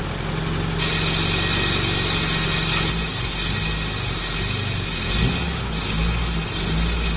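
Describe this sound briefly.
Honda Integra DC2's B20B inline-four engine idling just after being started, a steady low drone picked up by microphones in the engine bay and at the muffler.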